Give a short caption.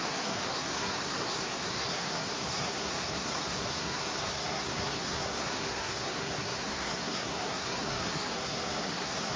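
Creek water rushing over a low ledge of rocks in a shallow riffle: a steady, even hiss of flowing water.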